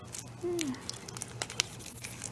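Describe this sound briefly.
Clear plastic wrap being torn and crinkled off a stack of trading cards.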